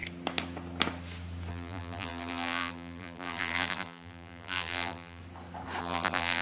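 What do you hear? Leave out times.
Homemade compressed-air engine with a brass cylinder and valve: irregular hisses of air and a few light clicks from the valve and linkage, over a steady low hum.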